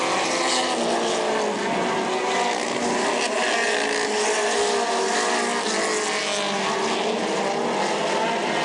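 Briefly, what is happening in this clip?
Several Pro Stock race car engines running hard around a short oval. Their pitch rises and falls over one another as the cars accelerate down the straights and ease off into the turns.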